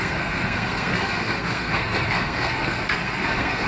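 Inside an R160 subway car running on the line: a steady rumble of wheels on rail and car-body noise, with one sharp click about three seconds in.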